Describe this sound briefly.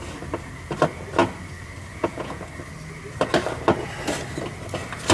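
Scattered sharp clicks and knocks of hands and a tool working down inside a car's engine bay, about a dozen irregular hits with short pauses between them.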